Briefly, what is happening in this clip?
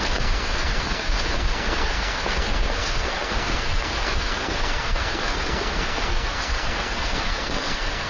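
Rain falling on dense rainforest foliage and a muddy trail: a steady hiss of rain with many sharp, close drop hits on leaves.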